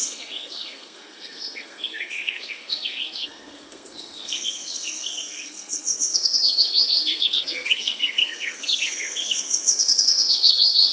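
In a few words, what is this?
birds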